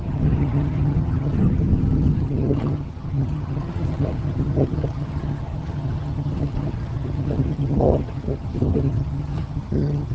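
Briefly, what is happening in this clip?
Wind buffeting a phone's microphone: a low rumbling noise that swells and fades in gusts.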